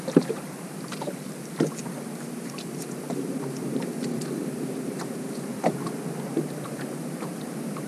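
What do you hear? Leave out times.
Water lapping against the hull of a small fishing boat on choppy water, with a few light knocks and clicks.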